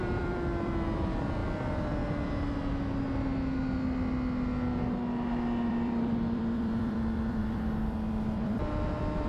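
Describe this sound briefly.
Honda CBR600RR inline-four sport-bike engine running at speed under wind rush.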